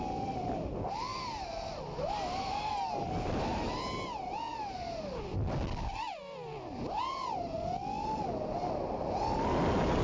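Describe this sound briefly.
FPV racing quadcopter's brushless motors and propellers whining, heard from the onboard camera, with the pitch sliding up and down as the throttle changes.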